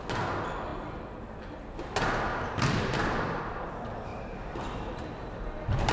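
Squash rally: the ball cracks off rackets and the court walls in about five sharp, echoing hits, the loudest near the middle and one more about a second before the end. The hits ring in a large hall.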